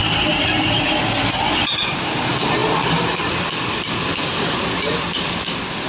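Hand tools clinking and tapping against the steel parts of a road roller's hand-brake assembly: about a dozen sharp, irregular metallic clicks over the last few seconds, over a steady background of street traffic.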